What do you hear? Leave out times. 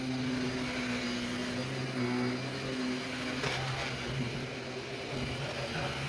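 Shark upright vacuum cleaner running steadily with a humming motor while it is pushed over carpet.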